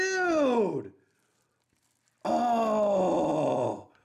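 A man's two long, drawn-out wordless exclamations of amazement, each sliding down in pitch: the first lasts about a second, the second begins about halfway through and runs about a second and a half, with a quiet pause between.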